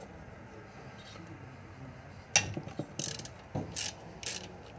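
Ratchet wrench clicking in a few short runs as it backs bolts out of a mower engine, starting about halfway through after a quiet first half.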